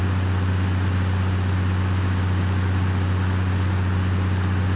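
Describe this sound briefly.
Case IH CVX 150 tractor engine running at a constant speed: a loud, unchanging low drone.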